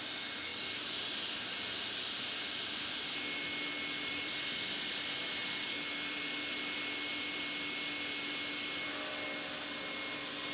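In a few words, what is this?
table saw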